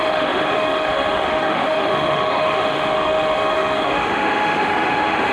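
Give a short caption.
Metal-turning lathe running at a steady speed, giving a whine at several pitches over a dense mechanical noise.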